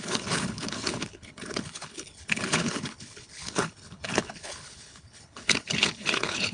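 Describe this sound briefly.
Dry leaves and bark chips crackling and rustling as hands rummage through them and pick pieces out, in irregular spells with short pauses between.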